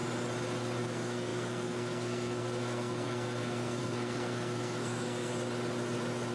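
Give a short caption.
Belt grinder running steadily with its motor humming, as the steel adze's bevel is held against the abrasive belt on the contact wheel and ground.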